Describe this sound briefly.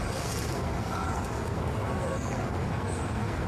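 Woodland ambience.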